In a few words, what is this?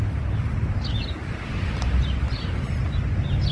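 bird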